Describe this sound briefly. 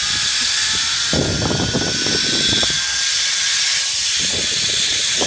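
Zipline trolley pulleys running along a steel cable at speed.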